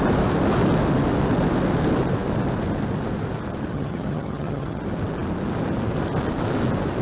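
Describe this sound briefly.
Radio-controlled model airplane's motor and propeller running loud, heard from a camera on the plane and mixed with wind rush on the microphone.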